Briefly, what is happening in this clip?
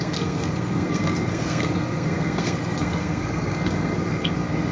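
A person chewing a soft-bread corned beef sandwich close to the microphone.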